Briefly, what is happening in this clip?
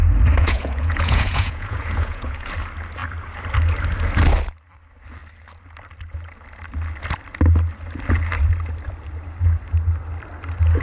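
Whitewater rushing and splashing over the nose of a stand-up paddleboard riding a wave, with wind buffeting the microphone in a low rumble.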